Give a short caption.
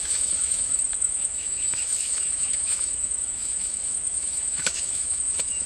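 Steady high-pitched chirring of insects in the grass, with rustling of dry grass stems and a few light clicks as the fishing nets are lifted and handled.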